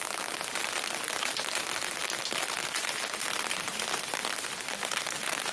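Steady patter of rain: a dense, even crackle of many small drop taps.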